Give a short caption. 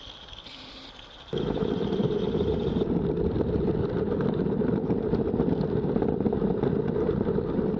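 Garden-scale live steam locomotives running on outdoor track, with light clicks.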